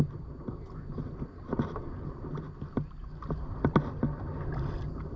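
Kayak being paddled, with water noise from the strokes and irregular sharp knocks about once or twice a second.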